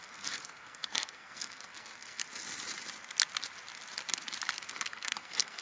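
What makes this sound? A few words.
rustling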